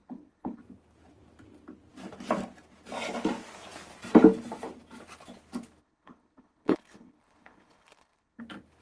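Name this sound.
cordless drill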